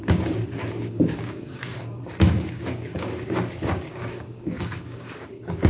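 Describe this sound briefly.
A spoon beating thick cake batter by hand in a plastic bowl.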